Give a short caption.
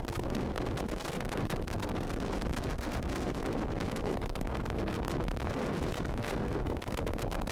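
Heavy wind rushing and buffeting over a motorcycle rider's microphone at speed, with the Royal Enfield Hunter 350's engine and road noise buried underneath.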